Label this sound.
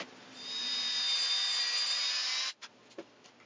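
cordless drill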